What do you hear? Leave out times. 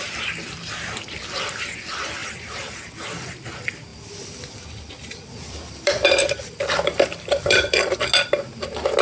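Dishes being washed by hand: a spoon clinks and scrapes against a pan of soapy water in quick clusters.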